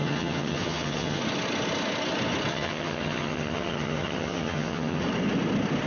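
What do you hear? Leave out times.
John Deere 5115M tractor's diesel engine idling steadily, heard close up beside the engine bay.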